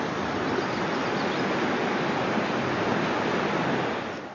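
Steady rushing noise of strong wind and the fast, high river current, fading out near the end.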